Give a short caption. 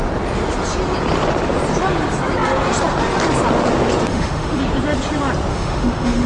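Station concourse ambience: indistinct voices of passers-by over a steady low rumble, with a few faint clicks.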